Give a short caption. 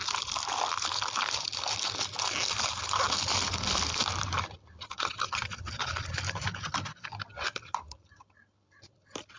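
Shiny metallic gift wrap crinkling, crunching and tearing as it is peeled off small gift boxes by hand. It comes in bursts with short pauses.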